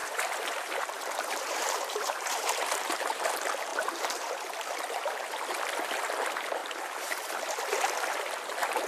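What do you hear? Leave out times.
River water lapping and splashing against a rocky bank in a steady wash, with fine crackling splashes throughout.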